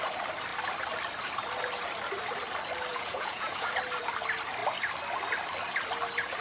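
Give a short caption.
Creek rapids: water running over rocks in a steady, splashing wash, with a few short high chirps over it now and then.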